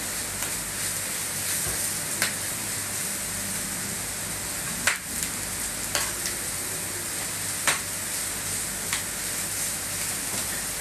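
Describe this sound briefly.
Steaks frying on a gas flat-top griddle: a steady sizzling hiss, with scattered sharp clinks and scrapes of a metal spatula against the griddle plate.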